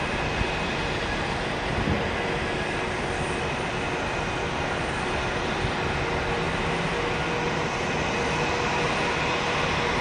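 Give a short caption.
Steady jet noise of a Boeing 757-200 on final approach, a continuous rumble and whine with faint constant tones.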